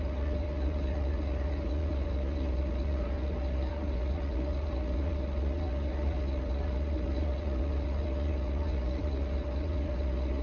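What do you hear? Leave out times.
Scania K230UB bus's DC9 five-cylinder diesel idling steadily, heard from inside the passenger cabin as a continuous low rumble.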